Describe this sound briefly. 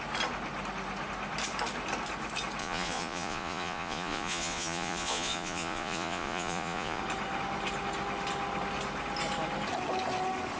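Heavy machinery engine running steadily during the lift.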